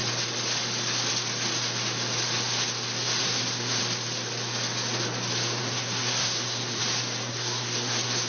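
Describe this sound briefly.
A straw-shredding machine running steadily, its toothed rotor turning and shredding hay fed into it. A constant low hum sits under a dense rushing noise.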